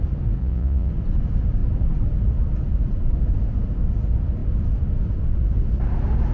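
Cabin noise inside a KTX-EUM high-speed train running at about 233 km/h: a steady, loud, low rumble without a clear pitch. Near the end the sound changes and more mid-range noise comes in.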